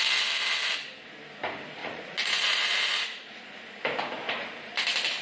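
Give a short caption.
MIG (CO2 gas-shielded wire) welding torch tack-welding steel hinges onto a sheet-steel almirah.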